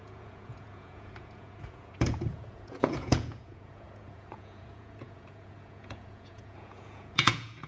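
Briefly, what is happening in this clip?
Knocks and clatters of a circuit board being handled and turned over on a workbench.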